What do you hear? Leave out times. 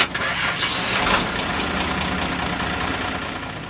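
An engine idling with a steady low hum.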